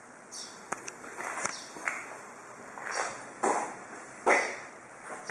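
Footsteps scuffing on a concrete floor, about one a second, with a couple of sharp clicks early on, over a steady hiss. No engine is running.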